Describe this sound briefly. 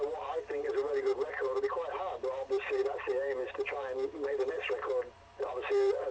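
Speech only: a person talking at length over a narrow, phone-quality line.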